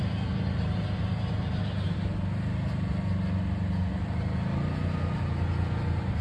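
Side-by-side UTV engine running steadily as the machine moves and turns, heard from inside the open cab.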